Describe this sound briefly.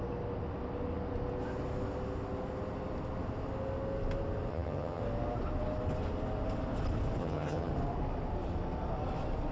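MAN NG 312 articulated bus under way, heard from on board: the diesel engine and driveline run with a whine that rises slowly and steadily in pitch as the bus picks up speed.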